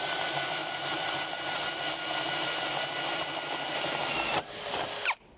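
HPT 20V cordless hammer drill in drilling mode at low-speed first gear, boring a 35 mm spade bit into a thick timber beam: a steady motor whine whose pitch drops slightly under load, over the hiss of chips being cut. It stops abruptly a little over four and a half seconds in.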